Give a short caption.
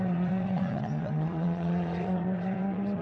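Racing cars' engines, among them a Honda Civic EG6's four-cylinder, accelerating out of a corner under load.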